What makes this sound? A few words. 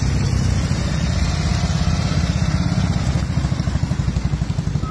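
motorcycle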